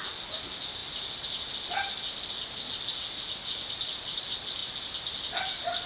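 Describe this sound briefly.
Insect chorus, a steady high trilling.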